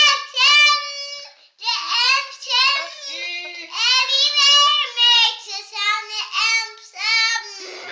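A little girl singing loudly, a string of held, pitched notes broken by short pauses.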